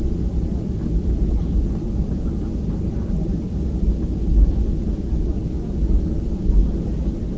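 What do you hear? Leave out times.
Steady low rumble inside the cabin of a Boeing 737-800 taxiing, its CFM56 engines at idle and its wheels rolling over the taxiway.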